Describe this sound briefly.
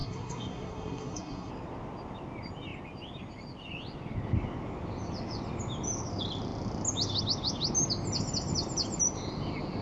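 Several birds chirping and singing, with quick, rapid-fire trills in clusters, over a steady background hiss.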